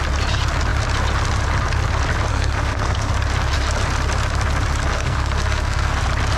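Farm machinery running steadily: a constant low hum under a dense, even crackling hiss, with no break or change.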